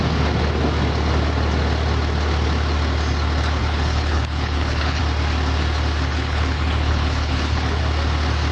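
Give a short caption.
Fireworks display.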